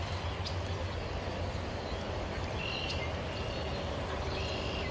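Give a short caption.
Sandhill cranes calling in flight.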